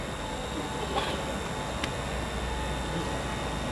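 Steady outdoor background noise with a low rumble that grows a little in the second half, and a faint click about two seconds in.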